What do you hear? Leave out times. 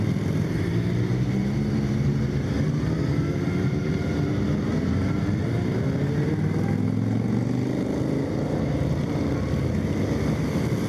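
A stream of motorcycles passing one after another, each engine revving up as the bike accelerates away, so that rising exhaust notes overlap continuously.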